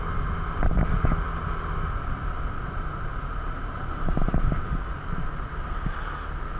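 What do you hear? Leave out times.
Yamaha scooter running steadily while being ridden, its engine giving a steady hum with a constant higher whine over a low rumble of wind and road noise on the microphone.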